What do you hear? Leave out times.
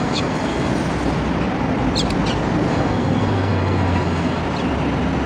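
Steady outdoor city hum of road traffic, with short high bird chirps now and then.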